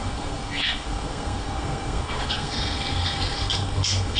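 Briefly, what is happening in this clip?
Budgerigars chirping.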